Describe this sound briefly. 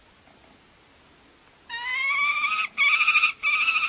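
Juvenile peregrine falcon calling.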